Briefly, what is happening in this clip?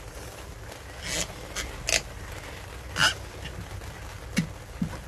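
Rubber terminal cap being forced along a thick battery cable. There are a few sharp scrapes.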